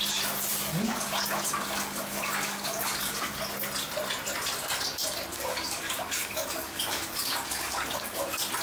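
Water splashing and dripping in a pool as an albino alligator is set into it and swims, many small irregular splashes and drips.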